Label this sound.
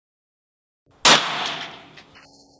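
rifle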